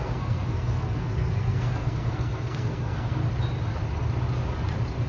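Diesel engine of heavy construction machinery running steadily: a low, even drone.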